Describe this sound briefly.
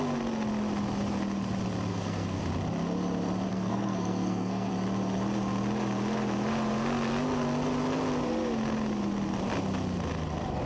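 Late model race car's V8 engine, heard inside the cockpit at racing speed.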